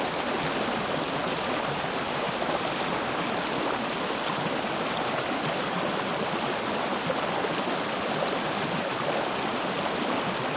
strong river gurgling
Stream running noisily over stones, gurgling in pools. Recorded on Zoom H2 in the south of sweden.
gurgling, waterfall, babbling, flowing, brook, creek, stream, river, running, water, rivulet